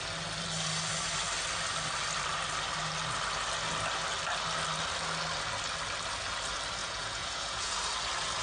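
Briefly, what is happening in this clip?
Malpua batter deep-frying in hot oil in a kadhai: a steady sizzle and bubbling.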